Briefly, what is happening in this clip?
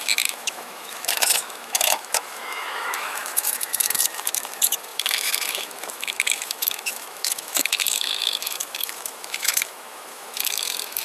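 A brush scraping wood glue across a pine board.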